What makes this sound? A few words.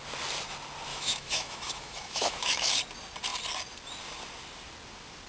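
camping stove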